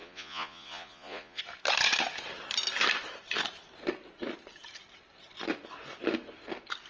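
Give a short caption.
Thin sheets of ice being bitten and chewed: a dense, irregular run of sharp cracks and crunches that starts suddenly, with a few louder bursts of snapping where fresh bites are taken.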